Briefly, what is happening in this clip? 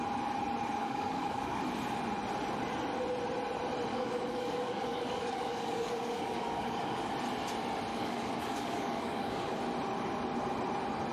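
700 series Shinkansen train arriving and rolling slowly past at close range.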